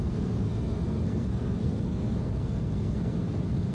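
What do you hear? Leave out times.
Cabin noise of an Embraer ERJ-190 airliner climbing out just after lift-off: its two turbofan engines at takeoff thrust and the rushing airflow make a steady, loud low rumble.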